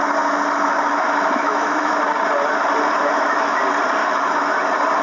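Steady mechanical running noise with a constant low hum, unchanging throughout.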